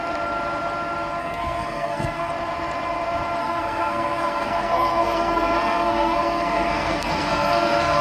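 WDM3A diesel locomotive's horn blowing continuously on its low tone, a steady held chord that grows gradually louder as the train approaches.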